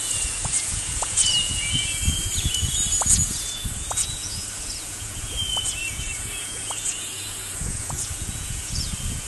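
Outdoor nature ambience: birds chirping in short, scattered calls and trills over a low, uneven background noise.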